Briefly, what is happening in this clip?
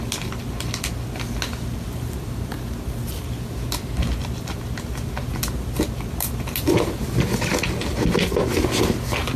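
Light handling noises at a repair bench: scattered sharp clicks and taps with some rustling.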